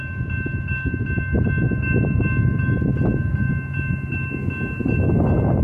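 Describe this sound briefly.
Railroad crossing bell ringing steadily while the gate arms lower, over a low rumble that grows louder.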